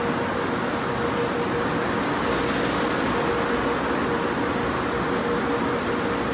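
Tunnel car wash machinery running: a steady rush of spraying water and equipment noise over a constant hum, with a brief hiss swelling about two and a half seconds in.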